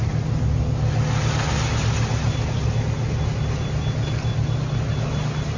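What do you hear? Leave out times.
Yacht's engine running at low speed with water churning along the hull.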